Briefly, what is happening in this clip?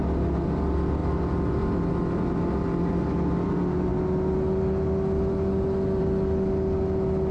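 Rotax 912-series engine and propeller of a light aircraft droning steadily in flight.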